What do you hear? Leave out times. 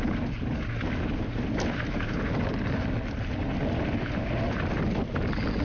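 Steady rumble of an electric mountain bike's knobby tyres rolling over a dirt and gravel trail, mixed with wind buffeting the bike-mounted action camera's microphone.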